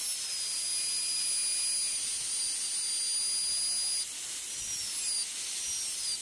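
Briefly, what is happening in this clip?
High-speed air-turbine dental handpiece with a needle diamond bur, running with its water spray: a loud, high-pitched whine over hiss as the bur cuts through the contact point between the front teeth.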